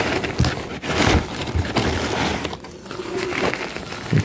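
Paper crinkling and rustling as a disposable heat pack and packing paper are handled, with a few soft knocks.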